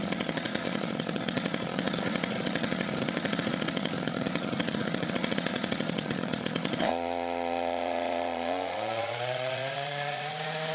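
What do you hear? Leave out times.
Combat robot's spinning disc weapon running with a loud, steady buzz.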